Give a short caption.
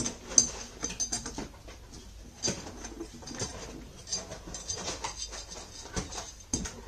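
Irregular clicks, knocks and clinks of a monitor mounting bracket's arms and small screws being handled and fitted against the back of a monitor.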